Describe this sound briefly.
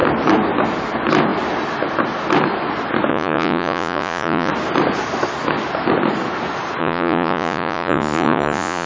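Fireworks display going off in quick, irregular succession: sharp bangs and crackles.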